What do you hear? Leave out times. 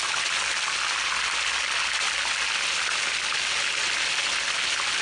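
Chicken pieces deep-frying in hot oil: a steady sizzle with many small crackles and pops. The chicken is uncoated, so the oil spatters.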